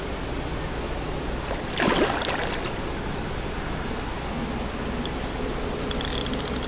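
A hooked carp splashes once at the surface about one and a half seconds in. Near the end a fishing reel starts ticking rapidly.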